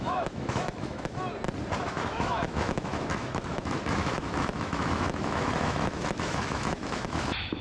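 Strings of firecrackers popping in rapid, irregular cracks, with voices of the parade crowd in between. The popping stops abruptly near the end.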